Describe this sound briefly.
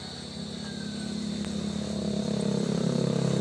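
A vehicle engine running and growing steadily louder as it approaches.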